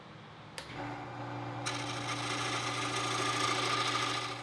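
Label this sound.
wood lathe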